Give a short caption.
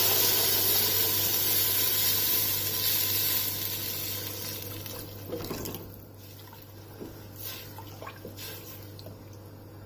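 Water poured from a jug into a stainless-steel pressure cooker of spice-fried whole lentils.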